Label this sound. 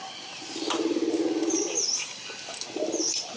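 birds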